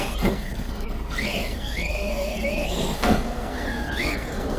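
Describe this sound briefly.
Brushless electric motor of a Remo Hobby Dinosaurs Master 5 RC monster truck, run on 3S, whining and gliding up and down in pitch with the throttle. Several louder rising sweeps come as it accelerates.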